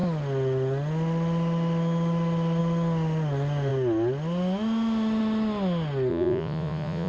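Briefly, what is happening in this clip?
RMRC Recruit FPV flying wing's electric motor and propeller whining in flight, heard from its onboard camera, running on a 4S battery. The pitch dips and climbs several times as the throttle is eased and opened again.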